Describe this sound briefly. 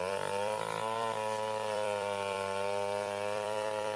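Stihl chainsaw running near full throttle as it rips lengthwise through a mahogany log.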